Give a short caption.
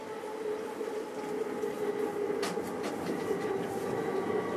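Uijeongbu Light Rail's rubber-tyred VAL train running along the guideway, its steady motor whine drifting slowly lower in pitch as the train slows for a station.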